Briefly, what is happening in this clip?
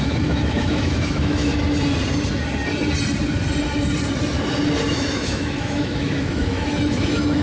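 Florida East Coast Railway intermodal freight cars rolling steadily past at speed: a continuous rumble of wheels on rail, with clacks over rail joints and a high squeal from the wheels.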